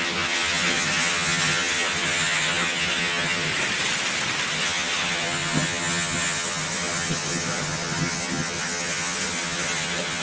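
Pavement fountain jets spraying water upward and splashing back onto the paving stones: a steady hiss of rushing, splashing water.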